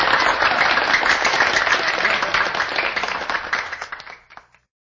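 Live audience applauding after the final punchline of a comic crosstalk routine, dense clapping that fades about four seconds in and cuts off to silence.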